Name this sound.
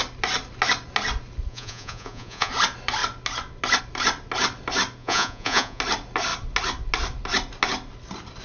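file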